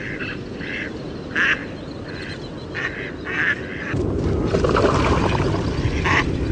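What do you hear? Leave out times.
Mallard ducks quacking in long series.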